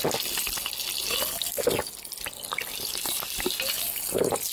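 Carbonated soda fizzing in a freshly opened aluminium can, with a few gulps as it is drunk.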